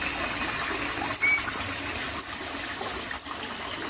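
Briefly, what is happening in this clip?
White-rumped shama (murai batu) singing.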